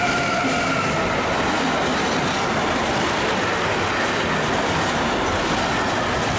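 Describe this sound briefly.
SBB Cargo Re 474 electric locomotive sounding its horn as it approaches.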